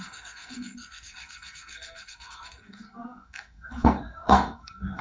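Felt-tip marker scrubbing on paper in quick, even back-and-forth strokes as small circles are coloured in. About four seconds in come two sharp knocks, half a second apart, much louder than the colouring, then a couple of lighter ones.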